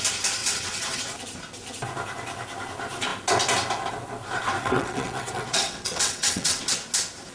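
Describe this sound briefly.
A toilet being scrubbed.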